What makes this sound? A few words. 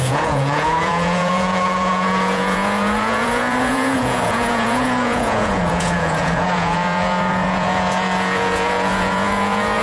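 race car engine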